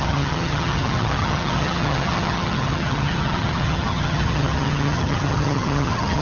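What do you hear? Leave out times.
Road traffic on a city street.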